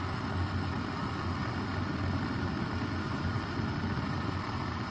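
Propane torch flame burning steadily: a constant rushing hiss with a low rumble underneath.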